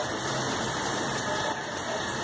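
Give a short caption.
Sliced onions sizzling in hot ghee in a pressure cooker: a steady frying hiss.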